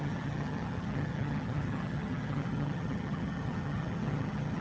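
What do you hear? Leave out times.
Steady drone of ventilation fans and air moving through sheet-metal ductwork, with a low constant hum.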